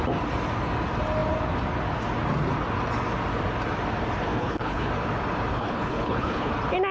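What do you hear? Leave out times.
Steady hum of road traffic from a nearby street.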